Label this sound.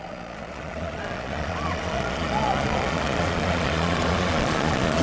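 tractor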